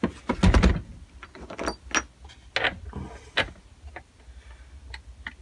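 Wooden mounting frame with metal brackets and bolts being handled on a workbench: a clatter and knock less than a second in, then scattered light metallic clicks and clinks.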